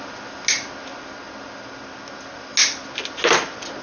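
Sharp clicks of small hobby side cutters being worked and handled: one crisp snip a little under a second in, then a quick cluster of clicks from about three seconds on as the cutters are handled and set down.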